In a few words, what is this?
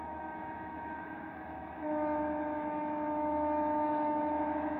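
train horn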